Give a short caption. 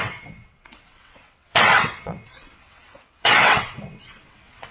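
Tramontina 10-inch bullnose butcher knife slicing through a sheet of paper.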